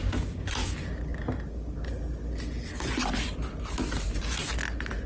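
Paper sticker-book pages being handled and turned: scattered light rustles and soft taps, a few near the start and more in the second half, over a faint low hum.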